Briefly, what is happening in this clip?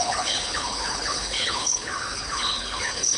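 Birds chirping and calling over a steady high insect trill.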